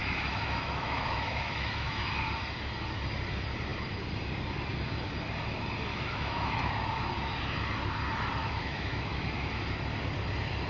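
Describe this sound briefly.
Boeing 787 Dreamliner's twin turbofan jet engines: a steady roar as the airliner flies its display and lands.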